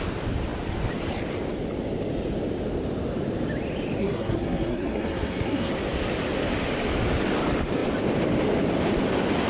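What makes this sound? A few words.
surf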